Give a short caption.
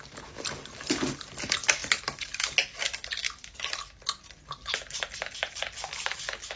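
Close-up chewing with many quick, irregular clicks and crunches.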